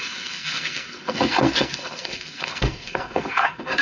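Thin plastic bag crinkling and rustling in irregular bursts as a small figure is slipped back into it, with a light knock a little before three seconds in.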